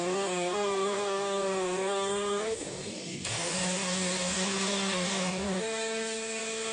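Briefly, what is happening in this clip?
Stihl chainsaw in a chainsaw mill running steadily while ripping lengthwise through a log.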